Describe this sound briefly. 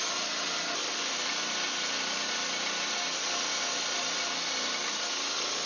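Bench grinder running with a wire wheel, a hand-forged steel bottle opener pressed against the spinning wire brush, which scratches steadily over the metal as it polishes it.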